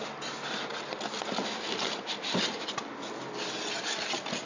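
Polystyrene foam packing being handled inside a cardboard TV box: foam rubbing and scraping against the cardboard, with scattered clicks and one sharper knock about two and a half seconds in.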